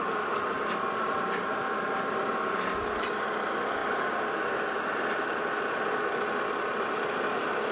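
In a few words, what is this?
lathe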